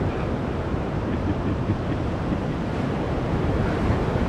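Sea surf washing steadily onto the beach, with wind rumbling on the microphone.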